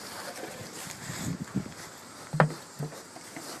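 Steady hiss of low-pressure spray nozzles misting water under a pig-pen canopy, fed from a quarter-inch hose through a pressure regulator. A sharp click with a short low sound comes about two and a half seconds in.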